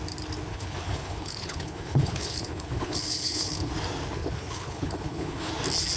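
Handling noise in a fishing kayak: one sharp knock about one and a half seconds in, and several short hissing rustles, over a low steady rumble of wind and water.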